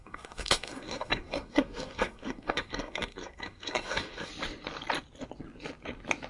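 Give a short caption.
Close-miked mouth sounds of eating battered fried food.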